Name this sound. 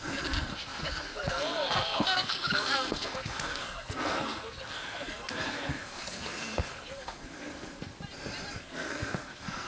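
footsteps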